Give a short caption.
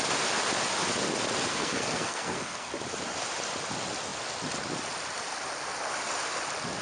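Small sea waves breaking and washing onto the shore.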